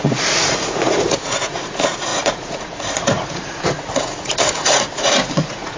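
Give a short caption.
Hand carving gouge cutting into a wooden panel: a run of irregular crisp clicks and scrapes as the blade pares away small chips.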